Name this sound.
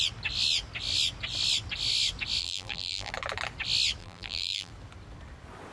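grackle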